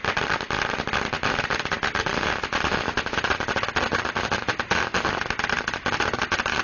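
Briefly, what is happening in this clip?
A 5,000-shot firecracker string going off, a rapid unbroken stream of loud bangs that keeps on without a pause.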